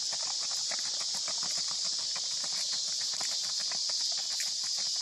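Hooves of a Missouri Fox Trotter gaiting on a gravel path: a quick, continuous run of clopping hoofbeats. A steady high insect buzz sounds behind them.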